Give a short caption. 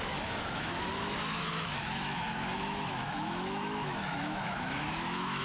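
Drifting car's engine revving up and down over and over while its rear tyres screech and skid, with a steady high whine running over it.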